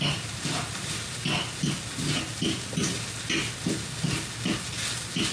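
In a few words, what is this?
knocks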